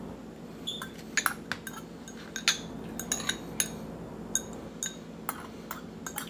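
Metal fork clinking and scraping against a ceramic bowl: a run of quick, sharp taps starting about half a second in, some with a brief ringing tone.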